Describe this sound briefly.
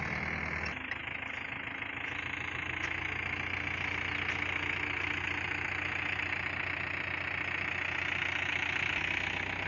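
Mahindra 575 tractor's diesel engine running steadily while it pulls a hydraulic tipping trailer with its bed raised, unloading cow dung.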